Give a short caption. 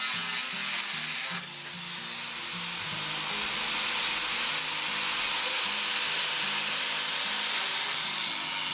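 Electric angle grinder running with its abrasive disc grinding against the metal of a pair of pruning shears, a loud gritty hiss over a steady motor whine.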